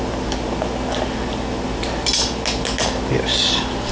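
Small hardware being handled: a few light clicks, then a quick run of sharp clicks about two seconds in and a short scrape near the end, as a metal canopy pole and its fitting are worked by hand, over a steady low hum.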